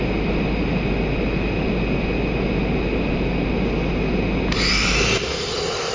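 Sandblasting rig running: a steady rush of compressed air from the blast hose. About four and a half seconds in it changes to a brighter hiss as the nozzle is opened on the stone sill. Water in the air line is clogging the sand.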